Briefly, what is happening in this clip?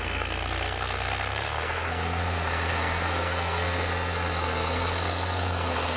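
John Deere 8400 tractor's six-cylinder diesel engine running hard under heavy load, pulling a seven-shank Alpego Cracker ripper deep through compacted soil. The engine labours to pull it. Its low engine note runs steadily and shifts in pitch a few times.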